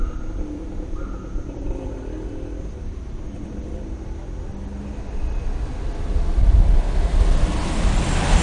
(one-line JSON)
{"title": "San Sebastián, San José, Costa Rica - Adelante, doña Elizabeth (Antiguo Hipermás)", "date": "2010-10-08 19:27:00", "description": "A taxi in the parking lot, waiting for instructions", "latitude": "9.91", "longitude": "-84.08", "altitude": "1135", "timezone": "America/Costa_Rica"}